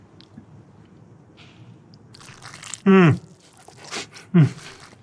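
A man biting into and chewing crisp, browned steak, with two short moans falling in pitch about two and a half seconds in and again near the end, the first the loudest.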